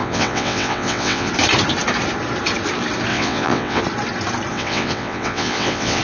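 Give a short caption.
Tap water running into a stainless steel sink while dishes are washed and rinsed, with scattered sharp clinks of plates and a metal basin knocking together.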